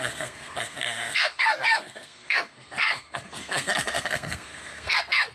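Puppy yipping: short high-pitched cries that each fall in pitch, coming in quick clusters of two or three, the loudest near the end.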